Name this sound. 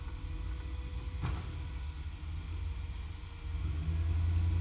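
buggy engine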